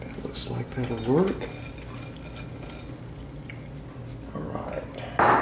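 Glass bowl being handled, with a few faint clinks, then set down on the countertop with one sharp, loud glass clunk near the end.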